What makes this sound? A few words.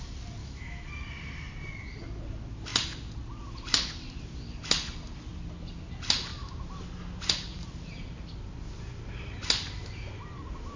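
airsoft gun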